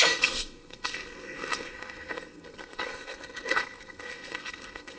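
A latex 260 twisting balloon pops sharply just after the start as the excess length is broken off, with a couple of quick snaps right after it. Then come quiet squeaks and rubbing as the balloons are handled.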